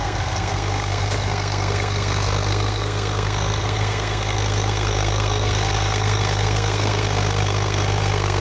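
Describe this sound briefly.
Belarus tractor's diesel engine running steadily while pulling a disc plough through the soil.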